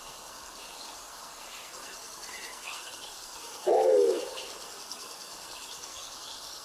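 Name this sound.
pigeon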